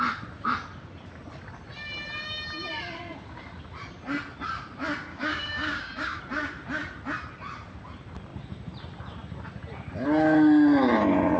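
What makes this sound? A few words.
duck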